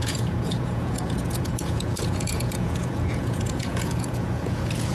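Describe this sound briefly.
Loose wooden popsicle sticks clicking and clattering lightly against each other as they are picked up and set down.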